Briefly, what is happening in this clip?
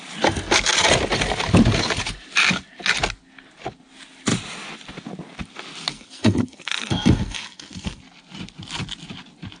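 Split firewood logs and a chainsaw clunking and knocking as they are shifted and stacked in a plastic sled.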